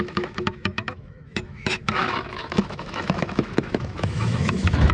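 Long-handled metal ladle stirring rice in a large metal cooking pot (degh), scraping and knocking against the pot's sides and bottom in irregular clicks and scrapes.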